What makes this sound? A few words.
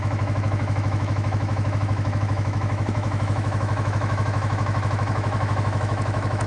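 motorcycle engine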